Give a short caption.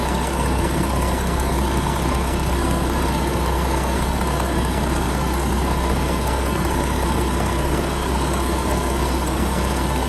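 Car engine idling steadily, heard from under the car while the automatic transmission fluid warms to about 40–45 °C for a level check.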